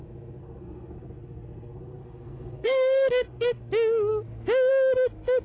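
A motorcycle engine runs low and steady in slow traffic, then about three seconds in a man's voice close to the helmet mic hums or sings loud wordless notes, a string of held notes on one pitch broken by short gaps, with one note sliding down near the end.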